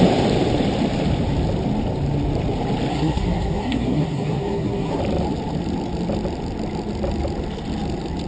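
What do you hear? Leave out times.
Bass boat under way on its outboard motor.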